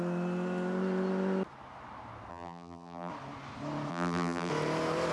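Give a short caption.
Historic rally cars running flat out on a snowy forest stage: loud engine notes climb in pitch and drop back sharply at each gear change, several times over, as one car pulls away and the next comes up.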